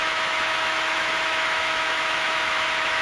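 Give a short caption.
The electric motor and propeller of a HobbyZone Super Cub RC plane run at steady cruise throttle: a steady whine over loud rushing airflow, picked up by the onboard camera.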